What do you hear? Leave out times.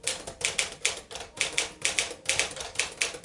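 A 1951 Smith-Corona Silent manual typewriter being typed on: quick runs of keystrokes broken by short pauses.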